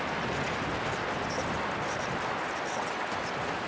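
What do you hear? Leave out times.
Narrow-gauge passenger coaches rolling slowly past, their steel wheels running on the rails in a steady rumble with scattered light clicks.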